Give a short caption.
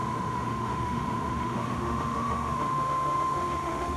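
Cincinnati Series 5 mechanical press brake running steadily, its motor and flywheel turning: an even machine hum under a high, steady whine.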